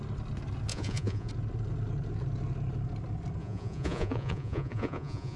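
Outboard motor running steadily, a low constant hum, with sharp knocks and clicks of gear being handled on the boat about half a second in and again around three and a half to four and a half seconds in.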